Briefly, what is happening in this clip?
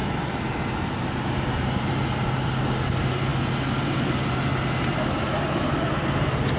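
Idling V6 engine of a 2006 Buick LaCrosse, a steady low hum.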